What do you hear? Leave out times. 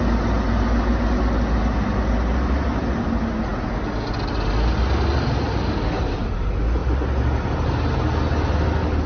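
Heavy diesel engines of a Hyundai dump truck and a LiuGong crawler bulldozer running hard under load as the dozer pushes the mud-stuck truck.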